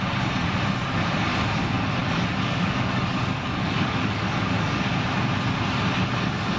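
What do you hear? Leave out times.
John Deere 9560STS combine running under load as it harvests corn and unloads grain, together with the tractor pulling the grain cart alongside. The result is a steady mechanical drone with several held tones that stays even throughout.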